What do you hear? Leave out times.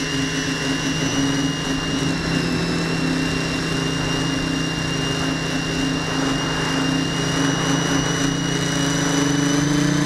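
The tricopter's three brushless motors and 10x4.5 propellers buzzing in flight, heard from the onboard camera.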